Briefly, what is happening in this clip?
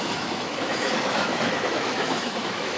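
Container wagons of a freight train rolling past: a steady rumble of wheels on rail with a clickety-clack over the rail joints.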